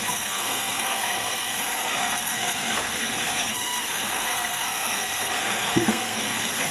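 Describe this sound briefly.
Sawmill band saw running and cutting lengthwise through a sengon log, a steady high-pitched noise of the blade in the wood, with a few light knocks from the log being handled.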